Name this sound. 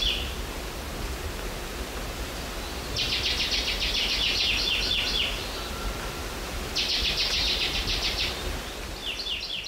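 forest wildlife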